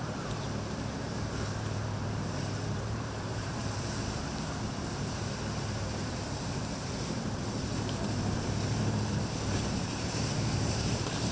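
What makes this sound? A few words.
boat engine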